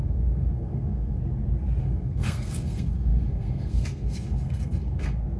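A steady low rumble, with a few short clicks and rustles from small objects being handled in the second half.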